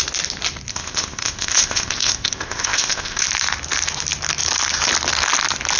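Thin clear plastic packaging bag crinkling and crackling in the hands as it is worked open, a dense irregular run of crackles.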